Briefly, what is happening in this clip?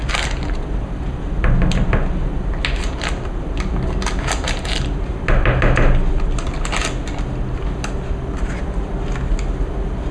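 Paper butter wrapper crinkling while a plastic spatula scrapes soft butter off it into a mixing bowl.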